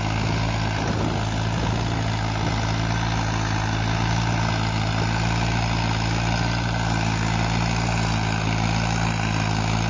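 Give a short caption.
New Holland 3630 tractor's three-cylinder diesel engine running steadily under load while pulling a tine cultivator through dry soil.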